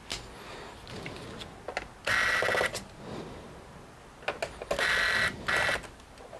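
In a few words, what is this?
electric screwdriver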